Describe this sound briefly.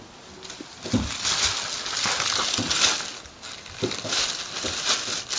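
Thin plastic bag crinkling and rustling in irregular bursts as a cat wrestles and squirms inside it.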